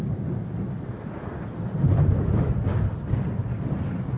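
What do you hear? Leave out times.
Thunderstorm: thunder rumbling and rolling over steady rain.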